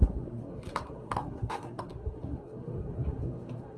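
Scattered light clicks and taps of a hard plastic toy part being handled and worked at by hand, over a faint low room hum.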